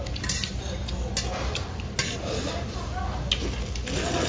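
Chopsticks stirring, clinking and scraping in a stainless steel noodle bowl, with scattered short clicks.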